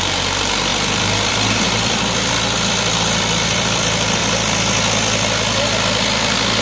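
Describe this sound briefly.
Tractor engine running steadily under load as it pulls a rotary tiller through the soil.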